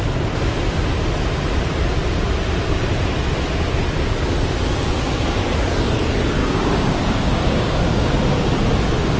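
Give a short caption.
Waterfall.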